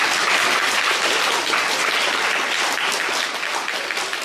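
A hall full of young children applauding, loud at first and slowly dying away.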